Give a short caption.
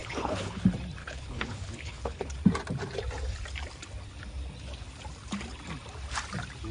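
Fishing net being worked over the side of a canoe: light splashes, drips and scattered clicks of net and water against the hull, over a steady low rumble.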